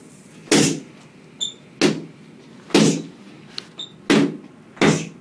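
Punches landing on boxing focus mitts during padwork: five sharp smacks, roughly one a second, each with a short room echo. Two brief high squeaks fall between the smacks.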